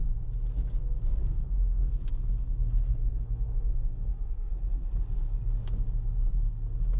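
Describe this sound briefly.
Car being driven: a steady low engine and road rumble.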